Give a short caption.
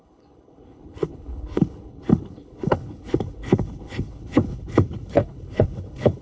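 Cleaver slicing tomatoes on a wooden cutting board.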